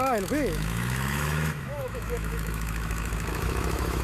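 John Deere 5050D tractor's diesel engine revving up under load, its pitch climbing for about a second and then holding at a steady high run, as the bogged tractor works its way out of the mud.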